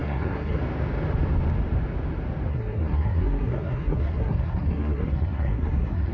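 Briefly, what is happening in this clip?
Road and engine noise inside a minivan's cabin while it drives in traffic.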